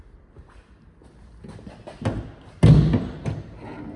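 Boot lid of a 1961 DKW F11 being unlatched and lifted open: a few light clicks, then one sharp clunk about three seconds in, followed by a couple of smaller knocks.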